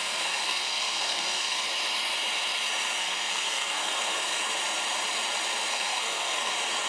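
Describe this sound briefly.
Gas torch flame burning steadily with a constant hissing rush while it heats recovered silver in a crucible to melt it down.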